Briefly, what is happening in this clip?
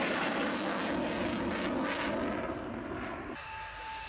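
Lockheed Martin F-16's single jet engine passing overhead, loud.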